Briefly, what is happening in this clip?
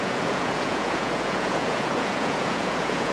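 Mountain creek rushing in white water between snow banks.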